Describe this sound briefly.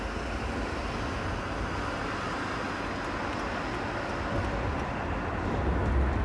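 City driving sound: a steady low rumble of car and tyre noise on the road, with other traffic around.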